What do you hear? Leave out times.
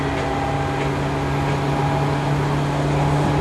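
Running sound of a resistance-controlled Seibu 101 series electric train heard from inside the motor car: traction motor and gear whine in several steady tones that rise slowly in pitch as the train picks up speed, over rolling noise, with a couple of sharp clicks.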